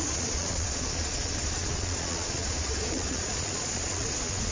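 Steady outdoor hiss with a high, even sizzle on top and faint, distant murmuring voices.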